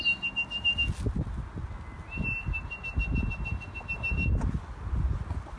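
A person whistling long, steady single high notes: one held note ending about half a second in, and a second held for about two seconds from about two seconds in. Low irregular bumps of footsteps on grass run underneath.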